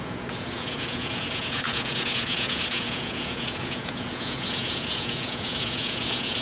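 Fine 600-grit wet-or-dry sandpaper rubbing back and forth over an oiled walnut rifle stock, wet sanding with Tru Oil. It starts about half a second in and carries on as a steady scratchy hiss, with a small click about one and a half seconds in. The paper is hardly cutting, which the sander puts down to the stock already being very smooth.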